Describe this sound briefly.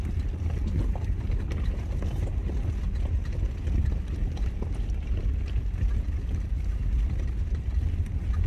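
Car driving slowly over a gravel riverbed, heard inside the cabin: a steady low rumble from engine and tyres, with a few small knocks from the stones.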